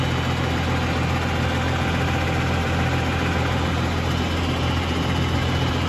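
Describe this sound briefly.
New Holland T7.270 tractor's six-cylinder diesel engine idling steadily.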